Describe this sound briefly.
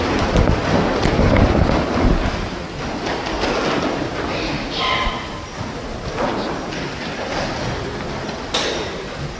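People moving about in a large church: shuffling and low murmuring voices.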